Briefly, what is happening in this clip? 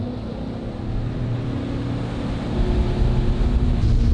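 Bass boat's outboard motor throttling up to get under way.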